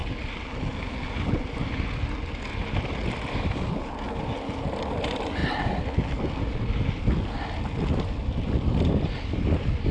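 Wind buffeting the microphone while riding a mountain bike, a steady low rumble that swells and eases.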